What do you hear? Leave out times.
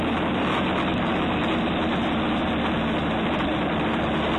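Motorcycle on the move, heard from on board: its engine running steadily under loud, constant wind noise on the microphone.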